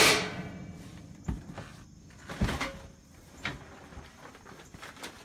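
Steel cart panels and parts clattering as they are handled and unpacked from a cardboard box. One loud clang right at the start rings on briefly, then a few lighter knocks follow.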